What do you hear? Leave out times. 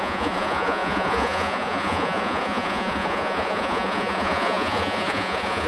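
Heavy diesel engines of a Liebherr R980 SME front shovel and Belaz 7547 mining dump trucks running steadily at work.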